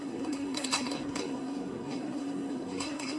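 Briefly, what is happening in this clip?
Light metallic clicks and clinks of a steel bolt, nut and washer being handled and threaded as a top plate is fitted to a cast-iron reloading press, coming in small scattered clusters. A steady low hum runs underneath.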